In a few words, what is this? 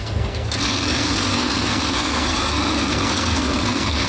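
motor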